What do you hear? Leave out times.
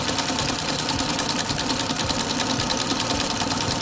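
Industrial straight-stitch sewing machine fitted with a buttonhole attachment, running at a steady speed with a fast, even stitching clatter as it sews a buttonhole.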